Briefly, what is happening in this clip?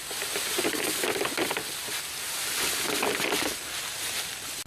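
Tall grass swishing and rustling in irregular strokes as a person walks through it, the stalks brushing against his legs and a coil of plastic pipe carried on his shoulder.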